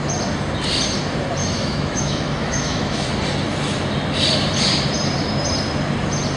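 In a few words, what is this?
birds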